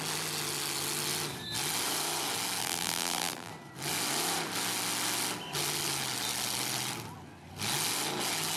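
Demolition derby car's V8 engine running, revved up and let back down about three times.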